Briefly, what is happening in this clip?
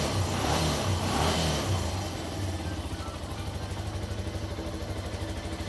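Benelli BN125's single-cylinder 125 cc four-stroke engine idling steadily just after a restart, its idle adaptation completed.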